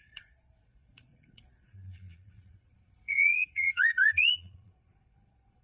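Female white-rumped shama (murai batu) calling: a short phrase of loud whistled notes past the middle, one longer rising whistle followed by several quick short notes. A few faint clicks come before it.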